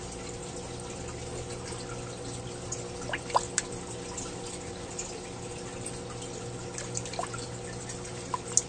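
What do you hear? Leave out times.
Aquarium filter running.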